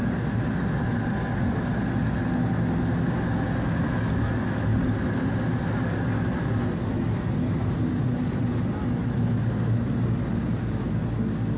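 Skoda 706 RT diesel engine of a 1977 Jelcz 272MEX bus running steadily under way, heard from inside the passenger cabin. A high whine runs over it and fades out about six and a half seconds in.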